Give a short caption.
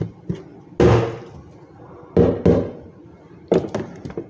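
Tomatoes being handled in a plastic tray.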